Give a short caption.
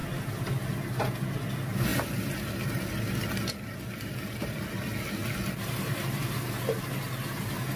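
Vegetables stir-frying in a wok on a gas stove: sizzling, with a spatula scraping and knocking against the pan now and then, over a steady low hum.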